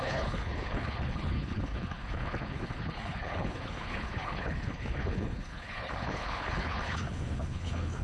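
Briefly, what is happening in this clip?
Scania S650 V8 truck on the move at low speed: steady engine rumble with road noise, heard through the open cab window.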